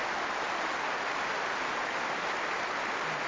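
A large crowd applauding steadily.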